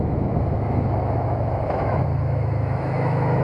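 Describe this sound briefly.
Motorcycle engine running at road speed under a heavy rush of wind over the microphone.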